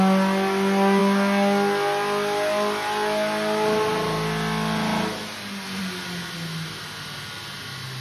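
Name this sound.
car engine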